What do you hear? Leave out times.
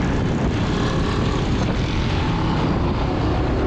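Motorcycle engine running while riding in traffic, its pitch slowly rising and falling with the throttle, under a loud, steady rumble of wind and road noise.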